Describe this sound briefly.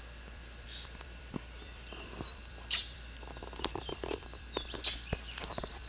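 Outdoor insect chorus: a steady high-pitched drone at several pitches.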